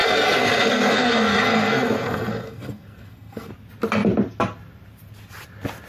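Electric miter saw's motor running after cutting a wooden board, its whine falling slightly in pitch as it winds down and fades out about three seconds in. A few short knocks follow as the board and saw are handled.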